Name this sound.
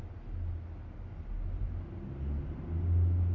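vehicle engine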